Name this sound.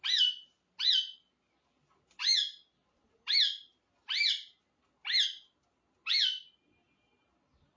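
parakeet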